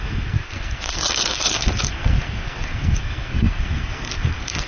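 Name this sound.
plastic bag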